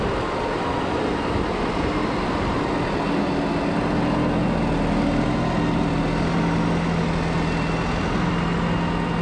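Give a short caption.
Tractor diesel engine running steadily, lugging at low revs while still cold.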